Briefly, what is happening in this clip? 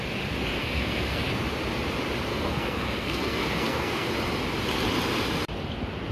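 Ocean surf and rushing water at a river mouth during a strong high tide, with wind on the microphone, a steady wash of noise.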